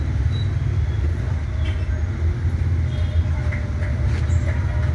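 Window-type air conditioner running, its compressor giving a steady, heavy low hum with vibration. It is the hum and vibration of a unit that no longer cools.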